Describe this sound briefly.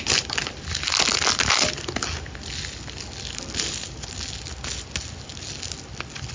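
Thin plastic packets crinkling as they are cut open with scissors and squeezed, pushing soft foam clay out in short crackly, tearing bursts.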